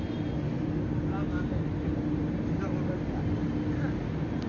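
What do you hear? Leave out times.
Passenger train rolling slowly into a station: a steady rumble with a constant hum running under it, and faint voices in the background.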